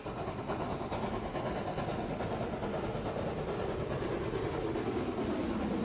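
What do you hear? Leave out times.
Model trains running along the track close by: a steady rattling rumble of wheels on rail.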